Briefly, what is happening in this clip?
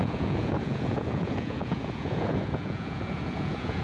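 Motorcycle engine running at riding speed, mixed with steady wind buffeting the microphone and road noise.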